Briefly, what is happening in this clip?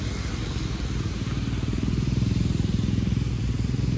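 Bus engine running with road noise.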